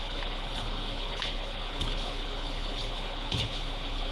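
Steady hiss and hum of a background fan, with a few sharp clicks as hands press meat into breadcrumbs in an aluminium foil pie tin, the clearest about one and a half seconds in and about three and a half seconds in.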